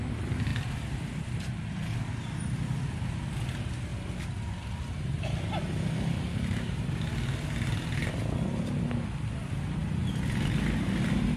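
A motor vehicle engine running steadily with a low rumble, which cuts off suddenly near the end.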